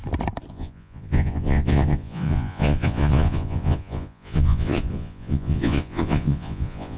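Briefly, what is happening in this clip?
Irregular knocks, clicks and scrapes close to the microphone, with no power tool running: a camera tripod being handled and set up.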